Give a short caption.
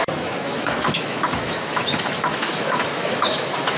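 Table tennis rally: the celluloid-type ball clicking off rubber-faced rackets and the table in quick, irregular succession.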